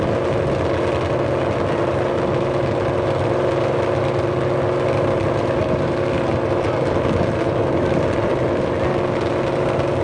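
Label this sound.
car engine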